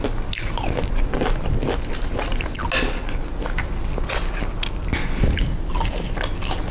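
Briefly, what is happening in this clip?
Close-miked chewing and biting of baked crinkle-cut fries: many short, crisp crunches and wet mouth clicks, unevenly spaced.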